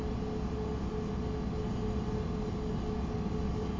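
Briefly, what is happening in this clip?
MAN NG 313 articulated bus with a Voith automatic gearbox, heard from inside the passenger cabin, running steadily: a constant heavy rumble with a steady whine over it.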